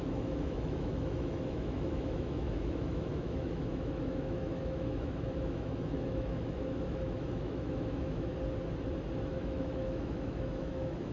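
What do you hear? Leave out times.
Tunnel car wash machinery running, a constant drone with a steady hum tone throughout.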